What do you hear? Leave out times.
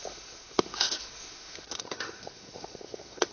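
A pot of pork curry bubbling as it cooks.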